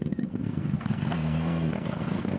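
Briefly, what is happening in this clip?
Mitsubishi Lancer Evolution rally car's turbocharged four-cylinder engine under hard acceleration, its pitch climbing again and again with a short drop at each gear change.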